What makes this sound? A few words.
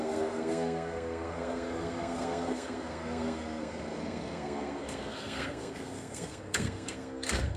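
background noise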